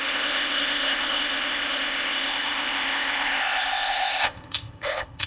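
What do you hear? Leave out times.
Electric drill running steadily while boring into a small metal part.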